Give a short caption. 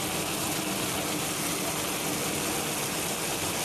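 Mixed vegetables sizzling in oyster sauce and a little water in a frying pan, a steady hiss as they cook down until soft.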